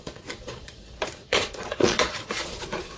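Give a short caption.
Hands opening a toy blister pack: the clear plastic shell crinkles, snaps and tears as it is pried away from its cardboard backing card, in irregular bursts of crackling and sharp clicks.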